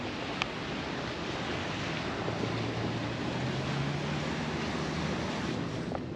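Steady rushing wind noise on the microphone, with a faint low hum in the middle.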